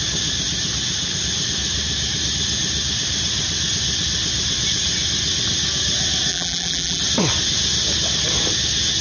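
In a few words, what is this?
insects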